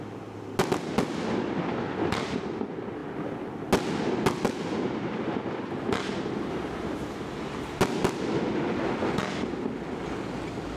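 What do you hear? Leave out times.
Rambam 3.0 firework cake (Evolution Fireworks ORT-30) firing shot after shot.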